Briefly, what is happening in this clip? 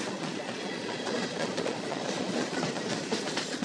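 CSX freight cars rolling past close by: steel wheels running on the rails in a loud, steady rolling noise with a constant clatter of clicks and clacks.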